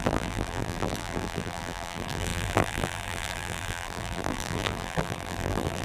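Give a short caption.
Bicycle riding at speed on a tarmac road, heard from a camera mounted on the bike: steady wind and road noise with many irregular clicks and rattles.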